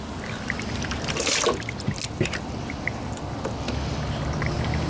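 Water trickling and splashing as the slimy innards of a split sea cucumber are rinsed and wiped off a plastic cooler lid, with a louder wet splash about one and a half seconds in and a few small clicks after it.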